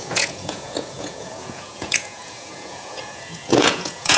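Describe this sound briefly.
Close-up eating sounds: a steel spoon clinks and scrapes against a tray while crunchy chatpate, a spicy puffed-rice snack, is eaten.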